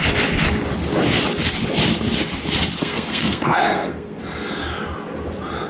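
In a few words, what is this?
towel wiping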